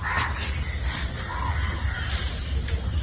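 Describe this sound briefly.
Crows cawing repeatedly over a low steady hum, with a few short scrapes and clicks.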